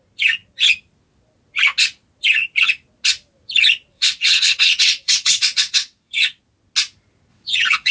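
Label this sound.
budgerigar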